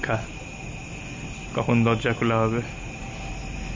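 Crickets trilling steadily on one high pitch, with a person's voice briefly about two seconds in.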